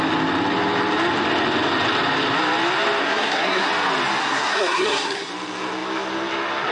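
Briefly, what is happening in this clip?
V8 engines of vintage gasser drag cars running loud and hard on a drag strip.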